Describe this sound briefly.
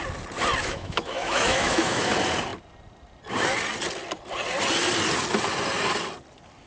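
Traxxas TRX-4 RC crawler's electric motor and geared drivetrain whining in low gear on a 3S LiPo battery, in long bursts of throttle with brief stops, its tyres churning through soft, slushy snow.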